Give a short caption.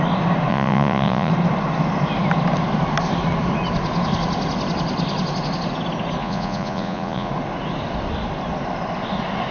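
DR class 65.10 steam tank locomotive working a passenger train, its exhaust and running gear blending into a steady rumble heard from a distance.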